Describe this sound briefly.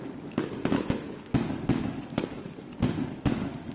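Fireworks display.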